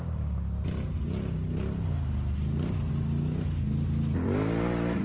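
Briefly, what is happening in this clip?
Can-Am Outlander XMR ATV V-twin engines revving hard while racing, pitch swinging up and down with throttle and shifting.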